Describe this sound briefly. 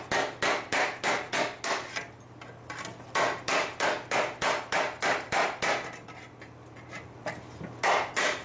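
Hand hammer striking a hot steel disc laid over a hollow in a wooden stump, dishing the blank into a frying-pan shape.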